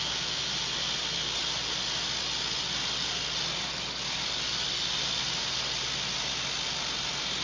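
Heavy rotary hammer drill boring a 12 mm hole through wall tile into a concrete wall, running steadily at a constant pitch.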